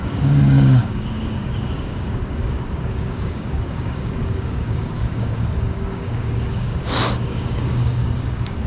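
Outdoor creekside ambience: a steady low rumble with faint, repeated high bird chirps. A short low hum sounds about half a second in, the loudest thing, and a single sharp tick comes near the middle.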